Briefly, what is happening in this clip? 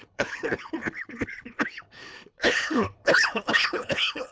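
A man in a long fit of hard coughing.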